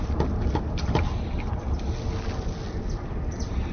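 Kittens chewing and crunching waffles: a series of small, sharp, crisp clicks, most of them in the first second and a half, over a low steady rumble.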